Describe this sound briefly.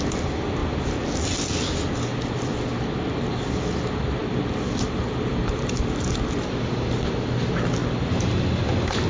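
Raw pork belly being prepared by hand: a knife slicing through the meat and gloved hands rubbing herb stuffing into it, with wet squishing and scraping. A few sharp knocks stand out.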